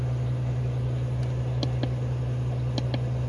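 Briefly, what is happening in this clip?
12 V RV air conditioner running with a steady low hum.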